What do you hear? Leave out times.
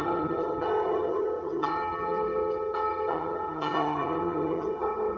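Swinging church bells from a five-bell peal cast by the Pruneri foundry of Grosio, struck by their clappers.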